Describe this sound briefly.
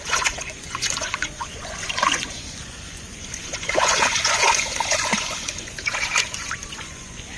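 Hands splashing and sloshing in shallow muddy water while groping for fish: irregular splashes, some louder than others.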